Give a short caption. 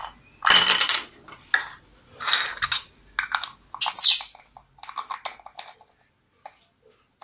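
Small 3D-printed plastic salt-shaker parts clicking, knocking and scraping as caps are pushed and twisted onto their bodies and set down on a desk, with a few sharp knocks and two short squeaks of plastic rubbing on plastic during a fit test.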